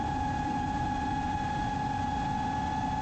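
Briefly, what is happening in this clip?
FPV racing quadcopter's brushless motors and propellers whining steadily at high throttle over a rush of wind noise.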